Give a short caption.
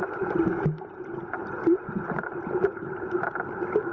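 Muffled underwater sound picked up by a camera in its housing: a steady drone like distant boat engines carrying through the water, with irregular knocks and water movement. It drops out briefly at a few cuts.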